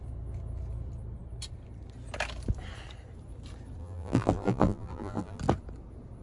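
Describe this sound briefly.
Handling noise as a phone is moved about and set down.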